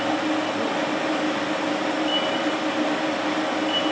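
Steady mechanical hum of a machine shop, with short high beeps from the Haas CNC control's keypad as keys are pressed, once about halfway through and again near the end.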